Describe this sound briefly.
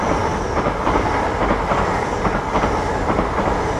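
Great Western Railway Class 800 bi-mode express passing through the station at speed.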